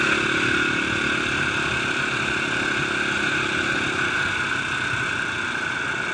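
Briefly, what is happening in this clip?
Motorcycle engine running while the bike is ridden, filmed from on board.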